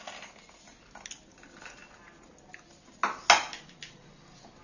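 Kitchen clatter: a few faint taps, then two sharp knocks close together a little past halfway, as a steel mixer-grinder jar filled with sweet corn kernels and a plastic bowl are set down on the counter.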